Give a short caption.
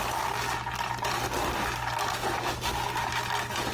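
Hot Cheetos crushed by hand inside a glass blender jar: an irregular run of crunching and crackling.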